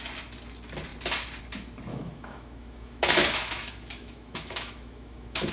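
Halved petite potatoes dropping off a wooden cutting board into a foil-lined roasting pan: scattered knocks and rustles of foil. The biggest clatter comes about three seconds in.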